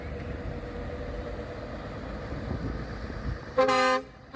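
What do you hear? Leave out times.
Diesel trucks pulling away with their engines running steadily.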